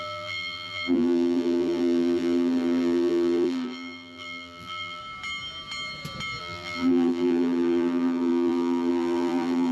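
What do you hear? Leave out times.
Union Pacific Big Boy 4014 steam locomotive's whistle sounding two long blasts, a chord of several notes each.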